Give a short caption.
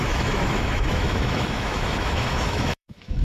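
Loud, rough wind and road noise on the microphone of a moving vehicle.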